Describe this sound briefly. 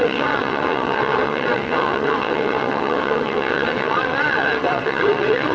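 Galaxy CB radio receiving several distant stations at once: garbled, overlapping voices with warbling whistles over steady static, too rough to make out.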